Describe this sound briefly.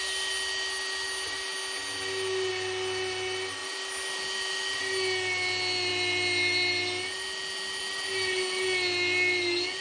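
Dremel rotary tool running at high speed with a steady whine as its bit carves wood.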